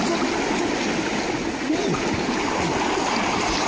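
Flooded, swollen river flowing steadily: a low, even rush of running water.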